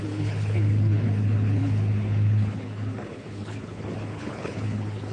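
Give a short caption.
A sailboat under way at sea.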